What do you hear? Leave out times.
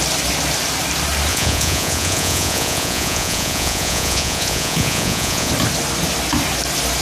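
Kitchen knife cutting along a conger eel on a wooden cutting board: scattered scrapes and knocks as the blade slides and taps the wood.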